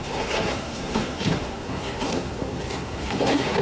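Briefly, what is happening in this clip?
Bare feet and cloth uniforms shuffling and rustling on a vinyl-covered foam mat during an aikido technique.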